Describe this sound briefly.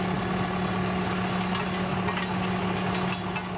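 Tractor engine running steadily and driving a Jansen TBG-300 PTO-powered post-hole auger as it bores into stony soil.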